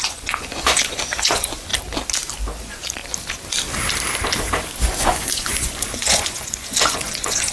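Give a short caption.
Eating sounds of a person eating rice and fried vegetables by hand: chewing and crunching, with fingers mixing rice on a steel plate, in short irregular clicks and crackles.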